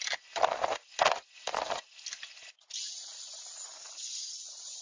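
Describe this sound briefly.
Sheet-metal pieces clinking and scraping as they are handled.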